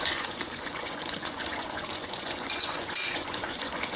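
A metal spoon stirring and scraping in a metal pot of thick sauce, with two sharp metallic clinks close together about three seconds in, the loudest sounds, as the spoon is knocked against the pot and set down.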